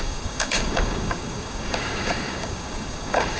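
Light plastic clicks and knocks from turning the knob and lifting the plastic top cover off a Stihl 025 chainsaw: about six separate clicks, the sharpest a little under half a second in.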